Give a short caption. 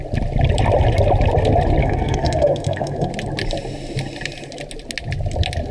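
Underwater sound through a camera's waterproof housing.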